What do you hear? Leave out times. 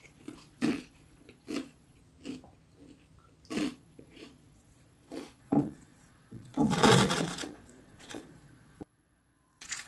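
Crisp toasted bread topped with melted cheese being bitten and chewed: a string of separate crunches.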